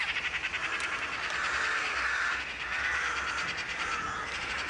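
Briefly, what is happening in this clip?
Eurasian magpie giving its harsh, fast rattling chatter call over and over, the alarm chatter of a riled-up bird.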